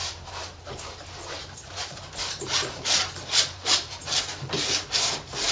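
Steel palette knife scraping and spreading oil paint across a stretched canvas in short repeated strokes, about two or three a second, getting louder and quicker about halfway through.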